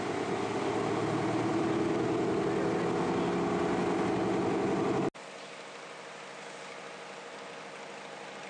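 Antique fire engine pumper's engine running hard to pump water drafted from the river out through its deck gun, its pitch rising slightly. About halfway through it cuts to another pumper's engine running steadily and more quietly.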